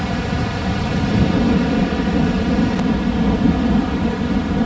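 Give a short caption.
Wind buffeting the microphone outdoors: a steady, fluctuating low rumble over a faint steady hum.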